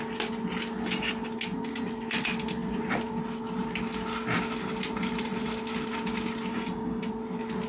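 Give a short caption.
Scattered small clicks and taps from hands handling a 3D-printed plastic assembly and a metal precision screwdriver while driving a screw.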